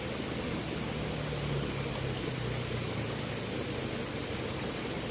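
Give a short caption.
Steady outdoor background noise at a riverbank: a continuous high pulsing hiss over a faint low hum.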